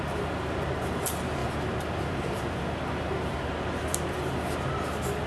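Small plastic earbud charging case handled in the fingers, giving two light clicks, about a second in and again about three and a half seconds in, over a steady hiss and low hum.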